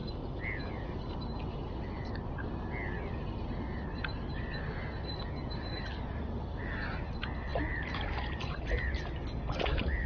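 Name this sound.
bird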